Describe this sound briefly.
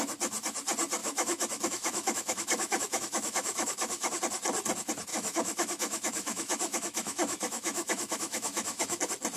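Small folding saw blade of a Victorinox Fieldmaster Swiss Army knife cutting through a wooden 1x6 board in rapid back-and-forth strokes, a steady rasping of teeth in wood without a break.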